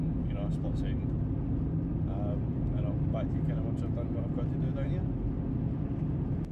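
A van's engine and road noise heard from inside the cab: a steady low drone under a man's voice, changing abruptly near the end.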